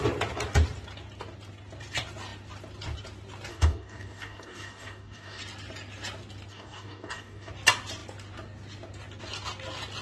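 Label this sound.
sink cleaning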